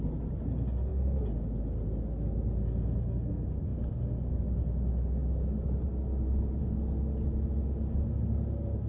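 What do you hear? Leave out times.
Volvo B7RLE bus diesel engine with its ZF Ecomat automatic gearbox, running under way with a continuous low rumble.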